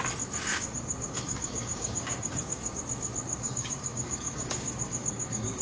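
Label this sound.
cricket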